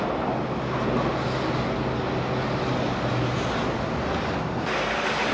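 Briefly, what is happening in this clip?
British Rail Class 47 diesel locomotive's Sulzer V12 engine running at idle, a steady low hum.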